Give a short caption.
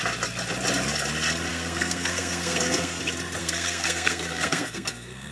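JCB 3DX backhoe loader's diesel engine running under load, its pitch dropping and climbing back several times.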